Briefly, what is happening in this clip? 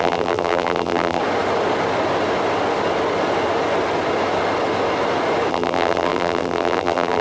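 Steady flight-deck noise of a Boeing 747-400 climbing after take-off: an even rush of airflow and engine noise with a few faint steady hums, unchanging throughout.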